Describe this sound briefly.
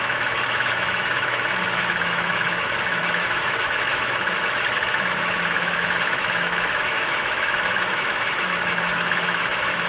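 16 mm film projector running: a steady mechanical whir and hiss.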